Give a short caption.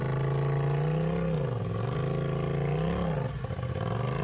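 Tube-chassis Polaris RZR side-by-side engine revving hard in repeated bursts as it claws up a wet rock ledge, pitch rising and falling with each throttle stab.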